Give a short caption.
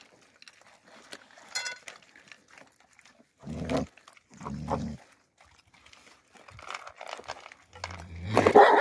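Young Alabai (Central Asian Shepherd) puppies eating dry food from metal bowls on snow: scattered crunching and clicking, with a couple of duller knocks.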